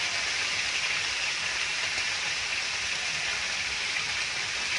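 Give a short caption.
Raw chicken pieces sizzling on a hot grill pan over a portable gas stove.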